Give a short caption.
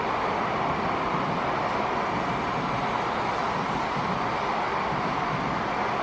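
Tōkaidō Shinkansen N700S train running past on the tracks: a steady, loud rush of wheels and running gear.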